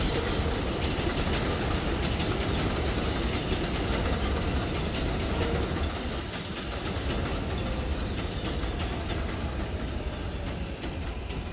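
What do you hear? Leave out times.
New York City Subway 7 train pulling in on the adjacent elevated track, its wheels clattering over the rail joints.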